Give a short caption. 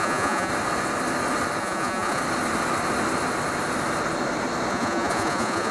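Dainichi 55" x 240" heavy-duty lathe running, a steady dense mechanical drone.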